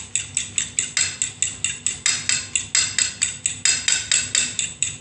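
Metal fork beating a raw egg in a ceramic bowl, clinking against the bowl's sides in a quick, steady rhythm of about four to five taps a second.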